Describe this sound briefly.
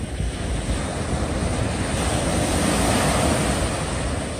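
Small waves breaking and washing up a sandy beach, with wind rumbling on the microphone.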